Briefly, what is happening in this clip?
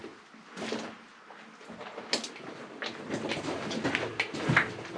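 Irregular scrapes, knocks and rustles of people shuffling hunched over on rock and dirt in a low cave passage, with clothing and gear brushing.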